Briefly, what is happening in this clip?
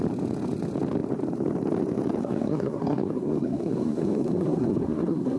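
Steady rushing and rumbling of a rope-runner ride along a steel cable: wind on the microphone over the trolley running along the cable.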